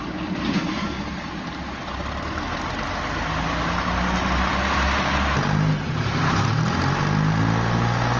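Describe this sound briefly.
Small diesel switcher locomotive's engine running as it moves along the track.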